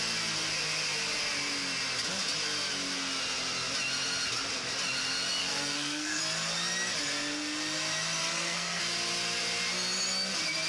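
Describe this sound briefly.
Porsche 911 GT3 Cup race car's flat-six engine heard from inside the cockpit at racing speed, its pitch climbing under acceleration and dropping sharply at each gear change.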